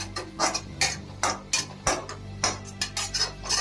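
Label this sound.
spatula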